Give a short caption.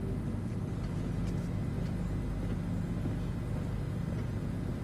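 Steady low rumble from a TV drama's soundtrack being played back, with a faint steady high tone above it.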